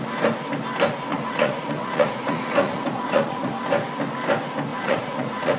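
Epson XP-4105 inkjet printer printing the reverse side of an automatic duplex page. The print-head carriage passes back and forth, with an even rhythm of strokes a little under two a second over a steady mechanical hum.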